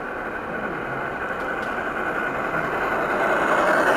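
Large-scale model steam locomotive running toward the track-level microphone and passing it. The steady running noise of its wheels on the rails grows louder, loudest near the end as it goes by.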